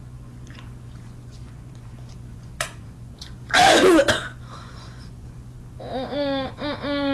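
A young person coughs once, loud and harsh, about four seconds in, reacting to a very sour drink. From about six seconds in come drawn-out strained vocal groans whose pitch bends and falls.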